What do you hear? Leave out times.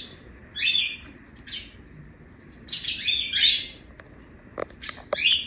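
Young peach-faced lovebird giving short, high-pitched chirps, singly and in quick runs of two or three, with a few faint clicks in between. The owner takes the calling as a sign that it is hungry.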